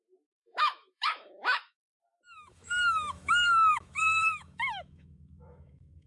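A dachshund puppy barks in quick, sharp yaps, two near the start and three more about half a second in. Then a dog whines in four high, arching cries, over a steady low hum.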